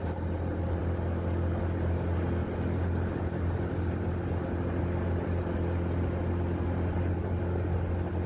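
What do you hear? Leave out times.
Motorcycle engine running steadily while riding, heard from the rider's seat: a low, even hum.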